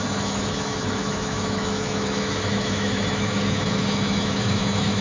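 Reverse osmosis water treatment machine running just after start-up: its pump gives a steady hum with two even tones over a constant hiss.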